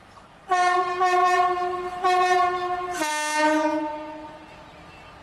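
Electric locomotive's air horn sounding as the train approaches. It starts about half a second in with three blasts in quick succession, then steps down abruptly to a lower note that fades out about four and a half seconds in.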